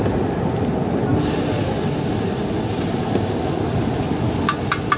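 Liquid poured onto a hot flat iron griddle (tawa) starts to sizzle with a sudden hiss about one and a half seconds in, and keeps hissing; near the end a few sharp metal clacks of a spatula on the griddle.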